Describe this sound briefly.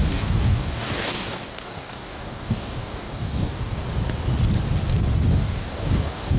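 Wind buffeting the microphone in uneven low gusts.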